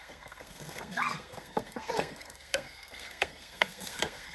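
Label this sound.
footsteps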